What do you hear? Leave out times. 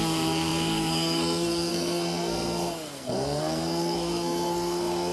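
Maruyama 26cc two-stroke brush cutter engine revving up from a low run to full throttle and holding there.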